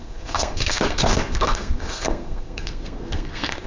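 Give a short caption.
Tarot cards being shuffled and handled by hand.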